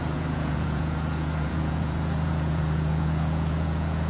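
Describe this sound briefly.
Engine of an old six-wheel-drive log truck running at a steady idle, a constant low hum that does not rise or fall, while the truck sits stuck in a river.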